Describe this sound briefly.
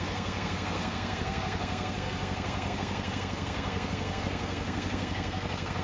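A sawmill's engine idling steadily, running with no log in the saw.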